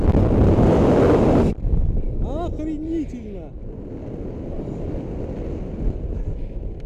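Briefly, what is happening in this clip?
Wind rushing over a body-worn camera's microphone as a rope jumper falls and swings on the rope.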